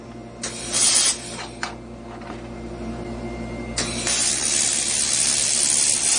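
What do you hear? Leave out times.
A 1500 W handheld laser welder firing on steel plate. It hisses in bursts: three short tacks.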